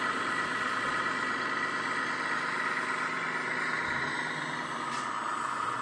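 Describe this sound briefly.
Radio-controlled model construction machines running.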